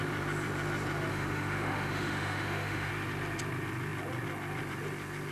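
Steady low electrical hum, with a faint short high tone about two seconds in and a small tick past the middle.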